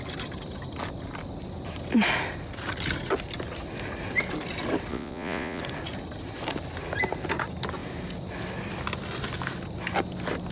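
Footsteps crunching through dry leaf litter and dead twigs: irregular light crackles and snaps, with a couple of louder cracks a little under two and a half and three and a half seconds in.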